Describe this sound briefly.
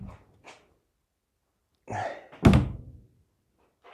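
Wooden kitchen cabinet door being handled and swung shut.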